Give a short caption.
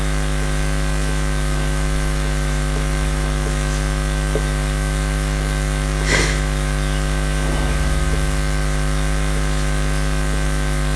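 Steady electrical mains hum, a low buzz with many even overtones.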